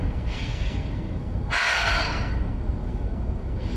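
A woman's sigh: a faint intake of breath, then a sharp breathy exhale just under two seconds in that trails off.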